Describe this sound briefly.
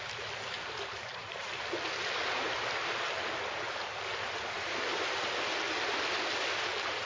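Small waves washing onto a sandy shore, swelling and falling back in slow surges.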